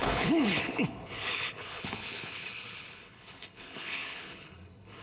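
A gagged man's muffled cry through the gag about half a second in, then heavy, hissing breaths through the nose.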